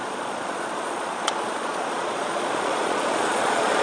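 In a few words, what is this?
weir water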